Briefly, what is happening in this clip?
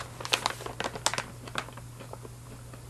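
Crunchy chewing of a peanut, pumpkin-seed and blueberry nut cluster close to the microphone, in crackly bursts over the first two-thirds.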